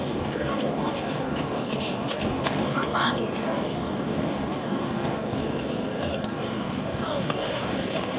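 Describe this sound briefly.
Steady outdoor background noise with faint, indistinct voices of other people around, a few brief pitched snatches standing out now and then.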